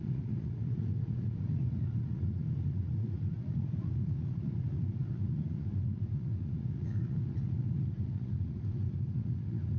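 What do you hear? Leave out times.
Steady low rumble of engine and airflow noise inside the cabin of a Boeing 777-200 airliner on approach.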